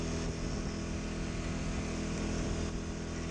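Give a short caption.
CFMoto CForce 550 EPS ATV's single-cylinder engine running under way on a dirt trail. The engine note rises and falls as the throttle changes.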